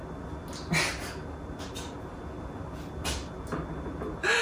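A few faint clicks and scrapes from a corkscrew and glass wine bottle being handled, then a short breathy exhale near the end.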